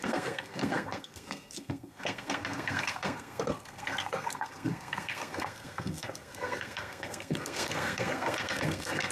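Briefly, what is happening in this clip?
Hand-cranked meat grinder clattering and clicking as it turns.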